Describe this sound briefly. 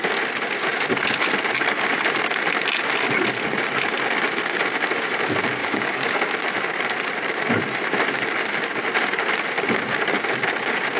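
Steady rain falling on a car's roof and windshield, heard from inside the cabin, with scattered sharp ticks of drops.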